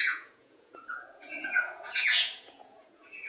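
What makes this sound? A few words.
cockatiel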